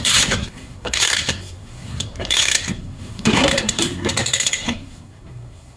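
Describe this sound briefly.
Socket ratchet clicking as it turns the nut of a harmonic-balancer installer tool, pressing an ATI Super Damper onto the crankshaft nose. A few separate knocks come first.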